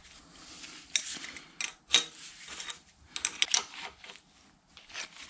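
A steel wrench working the nuts on a Bridgeport mill's cast-iron turret: a scattered run of sharp metal clicks and clinks, bunched between about one and four seconds in, with one more near the end.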